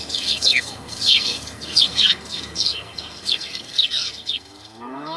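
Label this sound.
birds and cow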